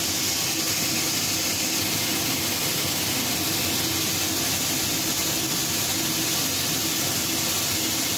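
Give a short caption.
Pulverizer-type atta chakki flour mill running while grinding grain: a loud, even machine noise with a steady hum and a high hiss over it.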